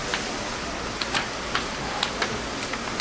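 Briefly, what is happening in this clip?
Live yellowtail thrashing in a perforated plastic fish crate, its body and tail slapping the crate in scattered sharp clicks and knocks, over a steady rushing noise.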